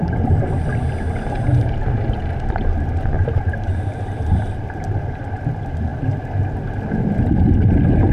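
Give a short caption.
Underwater sound of a scuba diver's breathing.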